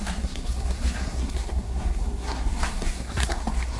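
Siberian huskies biting and chewing pieces of raw chicken breast close to a microphone: irregular clicks and smacks of jaws and teeth, over a steady low hum.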